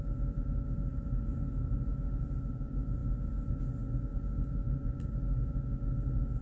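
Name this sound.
room hum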